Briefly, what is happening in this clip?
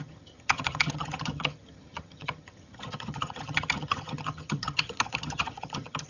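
Typing on an Mstone Groove T87A tenkeyless mechanical keyboard with lubed Gateron silent brown switches.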